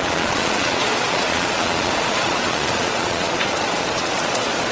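Heavy downpour falling steadily on a zinc sheet-metal roof, an even hiss of rain with a few sharper single drop hits.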